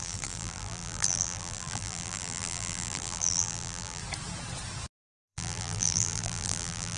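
Outdoor ambience: a steady low rumble with short, high chirps every second or two and a few faint clicks. The sound cuts out completely for about half a second around halfway through.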